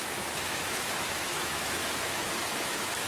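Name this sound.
waterfall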